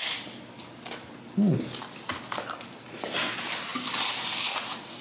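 A bite into a crisp thin-crust flatbread pizza right at the start, then chewing and a short hum. In the second half a paper napkin crinkles as it is handled.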